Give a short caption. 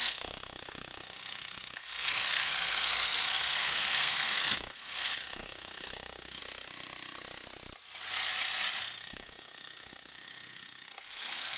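Corded electric demolition hammer chiseling into hard, dry ground.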